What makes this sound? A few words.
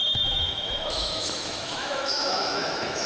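referee whistle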